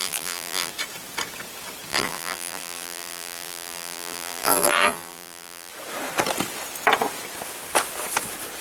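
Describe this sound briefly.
Irregular metallic clicks, clinks and short rattles of hands handling a chainsaw's spark plug boot and spark plug as they are taken off the cylinder head.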